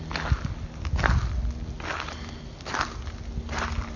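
Footsteps on a gravel track, a steady walking pace of about six steps, each a little under a second apart.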